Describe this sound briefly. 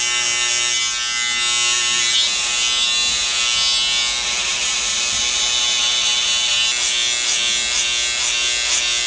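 Electric hair clippers running steadily with a constant motor buzz as they cut the hair at the nape of the neck over a comb, tapering the neckline.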